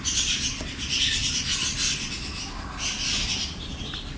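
Soft dry rubbing and rustling of paper as the textbook's pages are handled, in three stretches, the middle one the longest.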